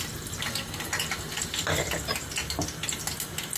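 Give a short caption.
Metal spoon stirring dry cornstarch in a ceramic bowl.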